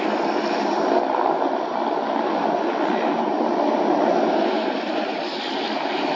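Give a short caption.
Propeller airplane's engine running steadily in flight, an even engine and propeller sound with a faint steady tone and no clear rise or fall.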